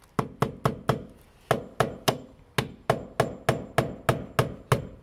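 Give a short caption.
Bostitch electric stapler firing staples through galvanized wire mesh into wood.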